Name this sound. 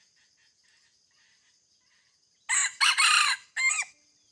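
rooster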